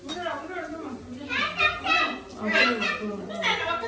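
Children's voices talking and calling out, in several short phrases with rising and falling pitch.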